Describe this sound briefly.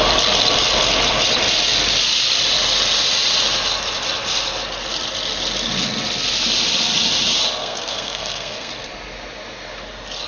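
Tineco Pure One S12 cordless vacuum, used handheld with its soft bristle brush, starts up and runs while sucking up spilled rice. It is in auto mode, which raised the suction when it detected the dirt.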